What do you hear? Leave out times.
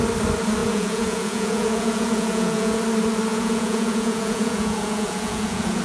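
A dense mass of honey bees buzzing close up.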